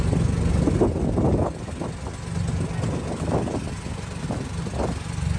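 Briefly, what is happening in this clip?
Small petrol engine of a golf cart running steadily under way.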